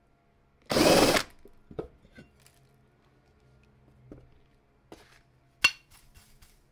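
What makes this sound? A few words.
cordless drill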